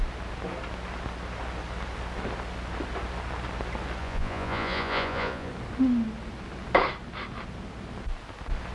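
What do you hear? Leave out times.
A woman crying into a handkerchief.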